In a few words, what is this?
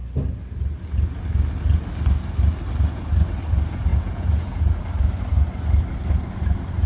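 diesel engine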